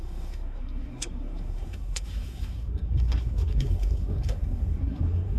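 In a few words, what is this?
car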